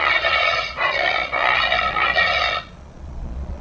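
Recorded giant anteater call from an animal-sounds app, heard through the device's speaker: about three seconds of breathy, hissing noise in three pulses, the last the longest, then it stops.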